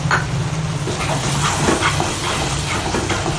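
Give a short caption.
Thick tomato-onion masala, thinned with a little water, sizzling in a kadai.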